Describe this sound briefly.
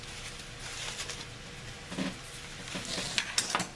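Ribbon loops rustling in the hands as a knot is pulled tight and the bundle is turned over.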